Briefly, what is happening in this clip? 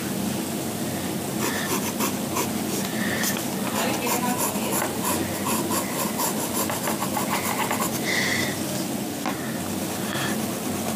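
Colored pencil shading on sketchbook paper: a faint, steady scratchy scribbling of quick back-and-forth strokes.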